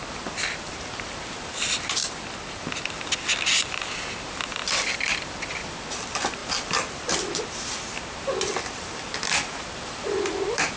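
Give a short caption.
Kittens scrambling and wrestling in a cardboard box: irregular scratchy rustling and clicking of claws and paws on cardboard and blankets, busiest early on.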